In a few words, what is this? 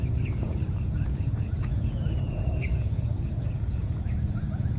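monkey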